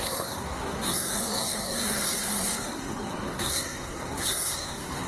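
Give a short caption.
A WLtoys V929 micro quadcopter's electric motors and propellers whining up in four short throttle bursts, each rising in pitch as it starts.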